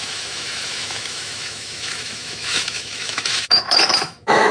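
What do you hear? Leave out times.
Dry food poured into glass storage jars: a steady hissing stream into a jar.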